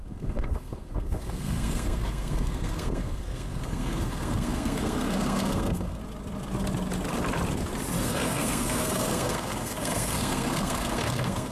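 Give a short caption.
1924 Bullnose Morris Cowley's four-cylinder side-valve engine running as the open car is driven slowly, its pitch rising and falling a few times.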